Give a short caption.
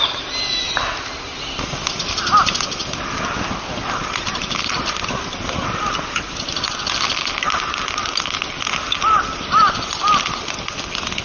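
Wood campfire crackling.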